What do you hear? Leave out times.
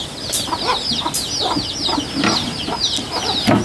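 A blade chopping.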